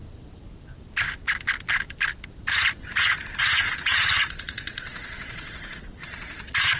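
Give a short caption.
Airsoft electric rifles firing.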